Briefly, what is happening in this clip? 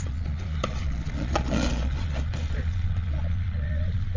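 A metal utensil scraping and tapping on a large metal griddle tray as flat cakes are turned, with occasional clinks of metal pots and lids, over a steady low hum.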